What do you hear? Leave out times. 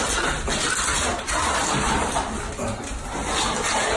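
Steel plastering trowel scraping and spreading a thin coat of bonding plaster across a ceiling.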